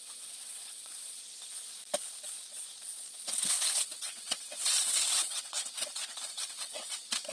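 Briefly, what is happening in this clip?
Chapati frying in oil in a non-stick pan: a steady sizzle, with a plastic spatula scraping and pressing the flatbread in bursts and a few light clicks against the pan.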